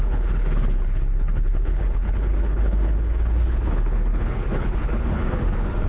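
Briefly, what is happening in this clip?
Heavy diesel cargo trucks running close by as they crawl along a muddy, rutted road: a loud, steady low engine rumble.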